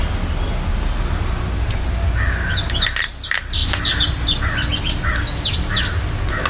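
A songbird singing: a quick run of short, high, falling chirps begins about two seconds in. Beneath it is a steady low background rumble, and a few sharp clicks come in the middle and near the end.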